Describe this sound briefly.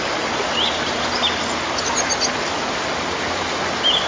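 Steady rain falling on leaves. A bird calls over it several times in short bursts of rapid chirps.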